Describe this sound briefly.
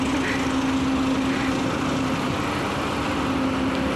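Car ferry's engines running, a steady, unchanging drone with a constant low hum.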